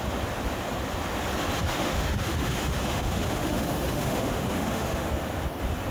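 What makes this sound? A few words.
sea waves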